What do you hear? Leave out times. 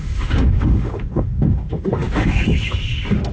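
Sea water lapping and knocking against a small boat's hull, with wind buffeting the microphone.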